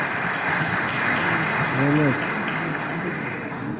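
Audience applauding steadily, with a single voice briefly heard over the clapping about two seconds in.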